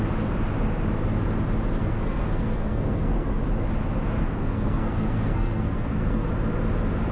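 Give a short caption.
Bus engine running steadily while under way.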